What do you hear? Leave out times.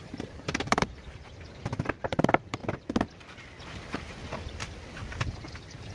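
Hammer driving nails into a plywood drawer bottom: short runs of quick blows with pauses between.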